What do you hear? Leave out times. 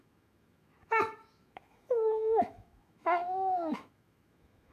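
Entlebucher Mountain Dog "talking".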